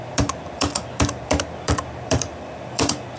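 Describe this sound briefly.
Typing on a slim low-profile keyboard: quick, light key clicks in irregular runs.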